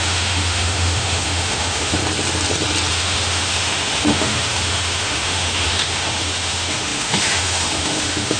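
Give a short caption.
Ginger frying in oil in a wok, with a metal spatula scraping and clacking against the pan.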